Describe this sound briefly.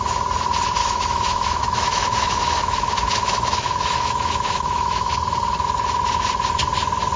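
Paint being sprayed onto plastic model kit parts.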